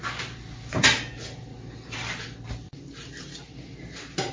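A few light knocks and clatters of an aluminium steamer tier being handled and set into its pot, the loudest knock about a second in.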